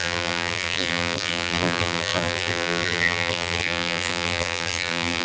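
A spatula clicking and scraping against a pan as stir-fried vegetables are turned, in irregular knocks over a light sizzle.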